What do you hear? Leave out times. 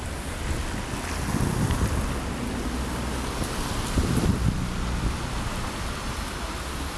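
Wind buffeting the microphone over the steady noise of street traffic below. The wind comes in swelling gusts.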